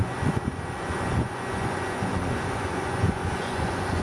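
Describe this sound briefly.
DoAll automatic horizontal bandsaw running under power, its head feeding down through a steel bar toward the bottom of the cut.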